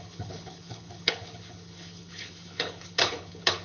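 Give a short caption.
Metal spatula tapping and scraping on a non-stick tawa as a dosa is roasted, over a steady low hum.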